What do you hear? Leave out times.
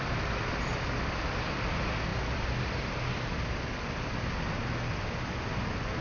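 Steady city-street traffic: cars, a van and buses driving past, a continuous mix of engines and tyres on the road.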